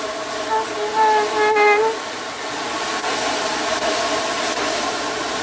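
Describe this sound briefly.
Drum carder's drums running under power in two spells, a steady whirring hum with a short pause between, as fibre is carded into a batt.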